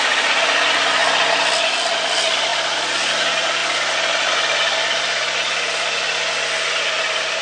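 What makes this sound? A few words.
car engine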